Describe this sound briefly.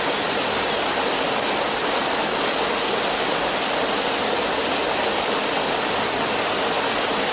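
Small hot-spring waterfall splashing steadily into a rock pool, a constant rush of falling water.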